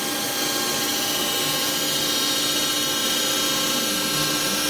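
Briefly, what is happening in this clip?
Cincinnati CNC hydraulic press brake running with a steady hum and a few sharp clicks.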